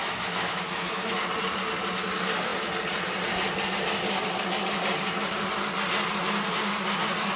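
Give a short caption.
Motorized grain mill running steadily: a reused car radiator fan motor turning the hand mill through roller chain and gears, giving a constant whirring hum.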